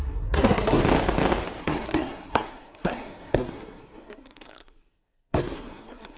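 Fireworks going off: a dense volley of bangs and crackling that fades away, with a few separate sharp cracks about a second apart. Near the end the sound breaks off briefly, then a fresh loud burst starts and dies away.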